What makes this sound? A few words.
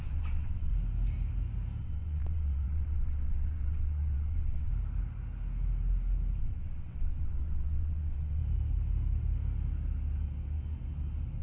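boat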